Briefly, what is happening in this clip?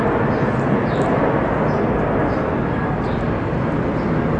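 Outdoor urban background: a steady low rumble of distant traffic that slowly fades, with faint short high chirps scattered through it.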